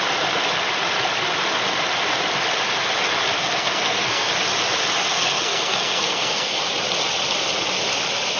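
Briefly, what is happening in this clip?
A shallow mountain stream running over rocks and small cascades between boulders: a steady rush of water.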